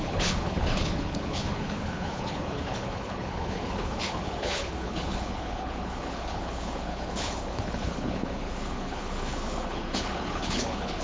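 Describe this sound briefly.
Solaris Urbino III 12 city bus under way.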